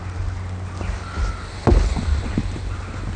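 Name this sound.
bird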